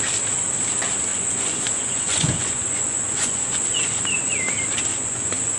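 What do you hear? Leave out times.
Steady, high-pitched drone of insects.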